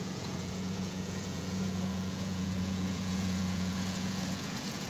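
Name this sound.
combine harvester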